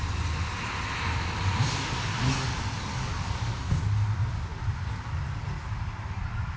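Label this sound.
vehicle engine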